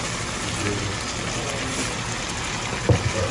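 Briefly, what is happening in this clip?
Shell-on shrimp frying in garlic butter in a pan, a steady quiet sizzle.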